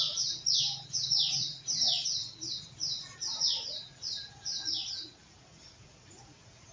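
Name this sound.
bird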